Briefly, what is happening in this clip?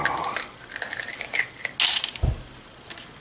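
Hard-shelled Toulouse goose egg being picked open by hand: the shell cracking and crunching in scattered short crackles as pieces are pulled away.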